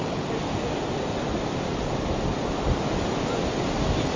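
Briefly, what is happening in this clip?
Wind blowing across the microphone: a steady rushing noise with uneven low rumbling gusts.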